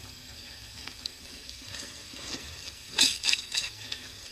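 Dry fallen leaves crackling and rustling under a person moving on leaf litter, with a burst of loud crunches about three seconds in, over a faint steady hiss.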